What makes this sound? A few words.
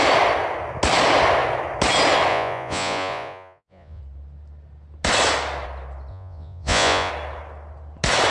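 pistol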